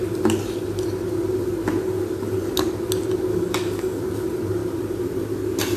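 A steel ladle clicking sharply against a stainless steel pot about eight times, spread unevenly, over a steady low hum.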